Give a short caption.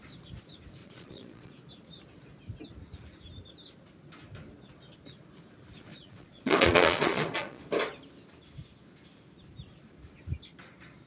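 Birds in a farmyard pen chirping in quick short high notes.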